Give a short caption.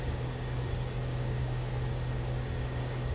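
A steady low hum with an even hiss underneath, unchanging throughout.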